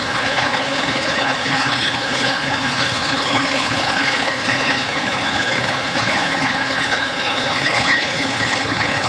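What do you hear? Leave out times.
Intermodal freight cars of a BNSF train rolling past on steel rails: a steady, loud noise of wheels on track, with faint high wheel squeal drifting in pitch throughout.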